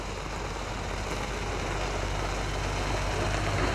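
Semi-truck's diesel engine running as the truck drives slowly past, a steady low engine sound growing gradually louder as it comes closer.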